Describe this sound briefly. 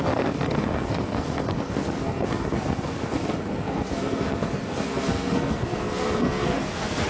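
Outboard motor of a speedboat running at speed while towing, with wake water rushing and wind buffeting the microphone.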